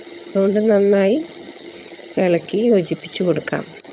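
A woman's voice speaking two short phrases, with a quiet pause between them.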